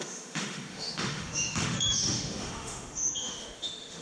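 Basketball dribbled on a hardwood gym floor, four bounces about 0.6 s apart with the loudest about two seconds in. Short high sneaker squeaks on the hardwood are scattered through it.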